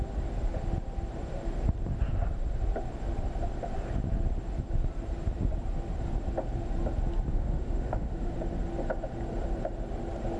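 Muffled underwater rumble from a camera submerged in a stingray touch tank, with a steady hum from the tank's water and equipment. A few faint clicks come through.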